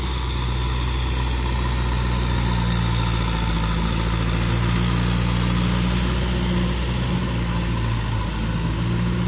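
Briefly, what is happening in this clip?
Kubota M6040 SU tractor's four-cylinder diesel engine running steadily under load while it pulls a rotary tiller through flooded paddy mud.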